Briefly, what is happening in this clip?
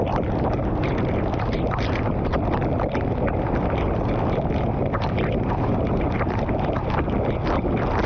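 Steady wind rush and road noise from a Honda Rebel 500 motorcycle riding at speed on a rain-soaked road, with frequent small clicks of raindrops striking the camera.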